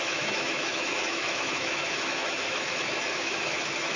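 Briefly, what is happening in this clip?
Electric hand mixer running at a constant speed, its beaters whisking a thin egg mixture in a bowl, with a steady motor whine.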